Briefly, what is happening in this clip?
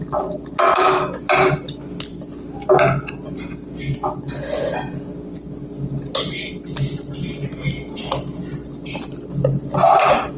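Close-up chewing and biting of fish eaten by hand: irregular wet mouth smacks and clicks, with occasional clinks of a fork against a glass dish. A steady low hum runs underneath.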